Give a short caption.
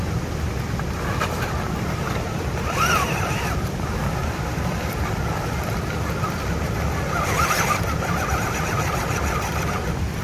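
Electric drive of an RC4WD Toyota Extra Cab scale RC crawler whining in several short bursts as it crawls up rock.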